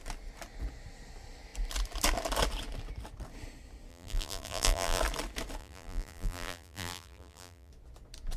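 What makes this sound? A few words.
foil wrapper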